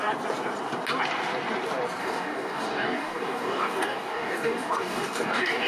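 Indistinct voices on an open football pitch over stadium ambience, with a single sharp knock about a second in.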